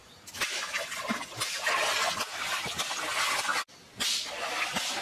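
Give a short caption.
Hands splashing and slapping the water of a shallow, rocky stream.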